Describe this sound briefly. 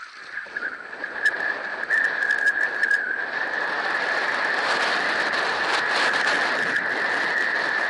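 Mountain bike descending a dirt trail at speed, heard from a helmet camera.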